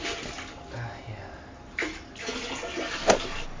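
Water poured by hand from a plastic bucket into a toilet bowl to flush it. The pouring fades out about halfway through, and a short sharp sound follows.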